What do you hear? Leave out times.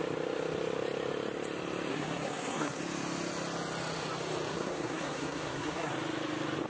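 A motor vehicle running steadily, its engine hum under a wash of road and wind noise.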